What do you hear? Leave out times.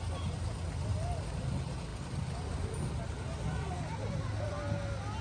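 Scattered voices and chatter of a crowd, none of it close or clear, over a steady low rumble of wind on the microphone.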